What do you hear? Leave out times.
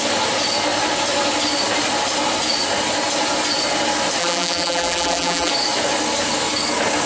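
Cylinder honing machine running, its 220-grit stones spinning and stroking inside a Ford Model A cast-iron cylinder bore under a flood of honing oil: a steady grinding hiss over a machine hum.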